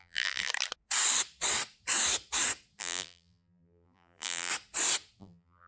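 Aerosol can of dye-penetrant developer sprayed in short bursts: a quick run of clicks at the start, then five hisses in quick succession, a pause, and two more hisses near the end.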